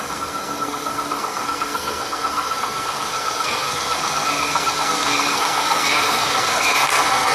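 An NJ Transit Multilevel commuter train approaching on the rails, its wheel and rail noise growing steadily louder as it nears. A steady high ringing tone runs above the rumble, with a short sharp click about seven seconds in.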